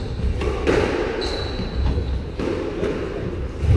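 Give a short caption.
Squash rally.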